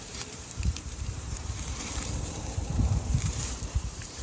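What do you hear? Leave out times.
Chicken sizzling on a charcoal kettle grill over mesquite briquettes: a faint steady hiss with a few small crackles, over a low fluctuating rumble.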